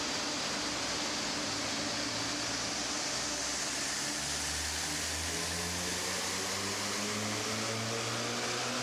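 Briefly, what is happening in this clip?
Tuned Audi A4 1.9 TDI turbodiesel (AFN four-cylinder) running on a chassis dynamometer over a steady rushing noise from the dyno's cooling fan and rollers.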